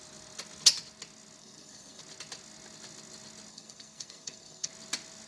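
RC car steering servo humming steadily while powered, a noise put down to the servo not yet being adjusted. A few sharp clicks come over it, the loudest about half a second in.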